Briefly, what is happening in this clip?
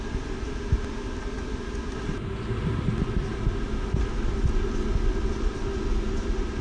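Steady mechanical hum in a workshop, with low knocks and rustling as hands work painter's tape on a car spoiler.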